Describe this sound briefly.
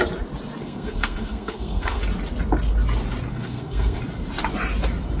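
Gloved hands mixing raw chicken pieces with marinade in a plastic bowl: wet squishing with scattered light clicks and scrapes against the bowl, over a steady low rumble.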